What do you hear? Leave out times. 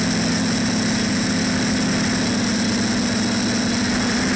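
TBS Discovery quadcopter's electric motors and propellers buzzing in flight, the pitch wavering up and down as the throttle changes, over a steady high hiss.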